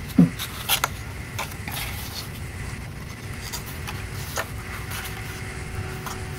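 Card stock being handled, folded and opened by hand: soft paper rubs and scattered light taps. A brief low sound comes just after the start, then two sharper clicks about a second in.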